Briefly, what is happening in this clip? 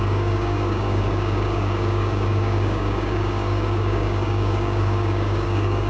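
Bush WMNB712EW washing machine draining between rinses: its drain pump runs with a steady low hum and a few higher tones over it.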